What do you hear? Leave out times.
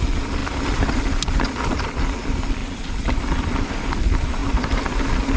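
Mountain bike descending a dirt and gravel trail, heard from a camera on the bike or rider: wind buffeting the microphone, tyres rolling over loose gravel and the bike rattling over bumps.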